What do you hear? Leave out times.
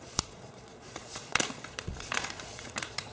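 Plastic Greenies dog-treat pouch crinkling as it is handled.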